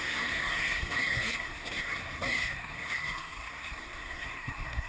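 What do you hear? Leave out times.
Dirt bike engine revving up and down repeatedly as it is ridden off-road, with wind noise on the microphone and a couple of sharp knocks from bumps.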